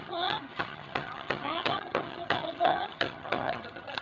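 Sharp knocks, roughly three a second at an uneven pace, over people talking.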